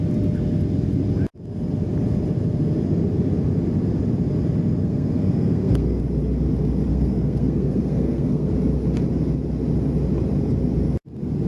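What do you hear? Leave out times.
Jet airliner cabin noise heard at a window seat: a steady, dense rumble of engines and airflow.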